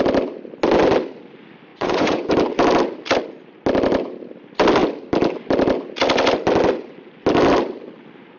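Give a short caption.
M249 Squad Automatic Weapon light machine gun firing short bursts one after another, each burst trailing off in a ring of echo.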